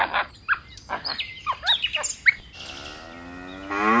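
White-faced capuchin monkey giving a string of short, high chirps and squeaks. Then a buffalo lowing: a faint moo that swells into a loud, long, low moo about four seconds in.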